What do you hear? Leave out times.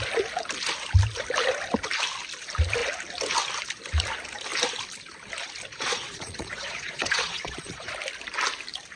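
Water sloshing and trickling as a large gold pan is swirled and dipped in shallow muddy water, washing the light sediment out over the rim.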